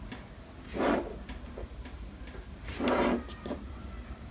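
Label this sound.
breathing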